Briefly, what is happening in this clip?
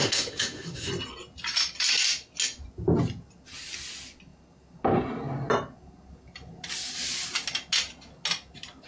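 Stoneware utensils clinking against a stoneware utensil jar and each other as they are handled.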